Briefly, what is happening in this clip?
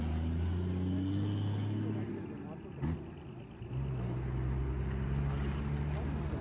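Large coach buses' diesel engines running as the buses pull out one after another.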